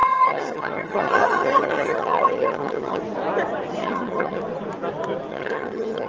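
Spectators chattering, many voices overlapping, after one loud, drawn-out yell in the first half-second.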